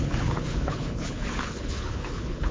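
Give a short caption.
Footsteps climbing carpeted stairs and walking across a wooden floor, with small irregular knocks and clicks over a low steady rumble.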